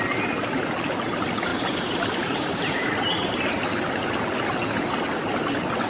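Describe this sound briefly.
Steady rushing, trickling water noise, like the flow of an aquarium's water circulation, with a few brief higher-pitched sounds rising above it now and then.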